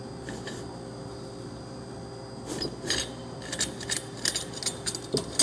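Metal scraping and clinking as the top half of a GE T58 turboshaft's compressor case is worked loose and lifted off the rotor. The clinks begin about halfway through and come quickly near the end.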